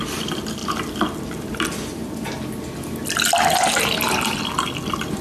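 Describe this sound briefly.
Carrot-orange juice poured from a plastic juicer jug into glass tumblers, in two pours.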